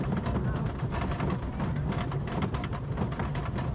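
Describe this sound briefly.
Knoebels Twister wooden roller coaster train rolling with rushing air and track noise.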